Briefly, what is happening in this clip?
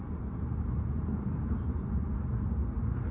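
Running noise of an electric passenger train heard from inside the carriage.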